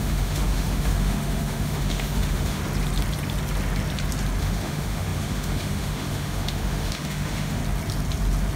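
Wet snow falling and landing on outdoor surfaces: a soft, even hiss with scattered light ticks over a low rumble.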